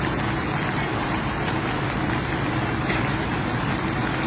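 Steady rushing background noise with a low steady hum underneath, unbroken throughout.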